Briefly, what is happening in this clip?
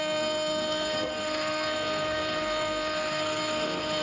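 Electric pusher motor and propeller of a Multiplex EasyStar radio-controlled plane running under power, recorded from a camera on the plane: a steady whine that holds one pitch, with a light rush of air under it.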